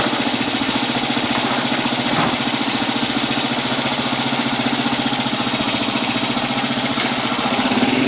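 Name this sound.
motorcycle engine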